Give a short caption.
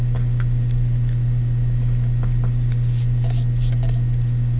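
Pencil writing on paper.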